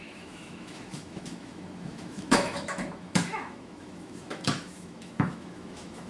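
A small rubber basketball knocking against hard surfaces during indoor play: five sharp thumps, the loudest right at the start, then four more spread over the next few seconds.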